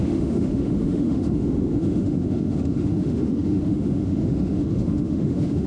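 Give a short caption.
Cabin noise of a Boeing 737-400 on its landing rollout: a loud, steady low rumble of the CFM56 jet engines and wheels on the runway as the airliner brakes hard with spoilers up on a short runway.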